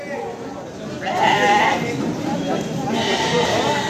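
Goats bleating several times, wavering calls over a steady background of people talking in a crowded livestock pen.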